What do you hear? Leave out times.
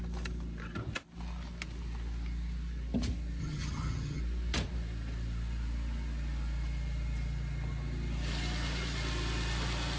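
BMW E46 M3's 3.2-litre S54 straight-six idling steadily after a cold start.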